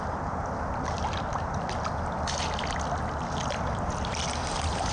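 Steady rush of stream water, with light splashing at the surface that gets busier near the end.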